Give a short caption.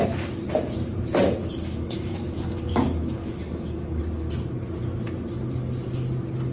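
Broom bristles sweeping spilled potting soil across floor tiles, with knocks and clatters of a plastic dustpan.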